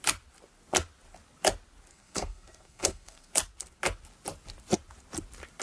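Fingertips poking into thick slime, each poke giving a sharp wet pop or click as air is squeezed out. A dozen or so pops, coming a little faster toward the end.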